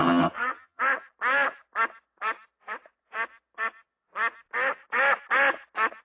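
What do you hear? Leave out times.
Mallard duck quacking.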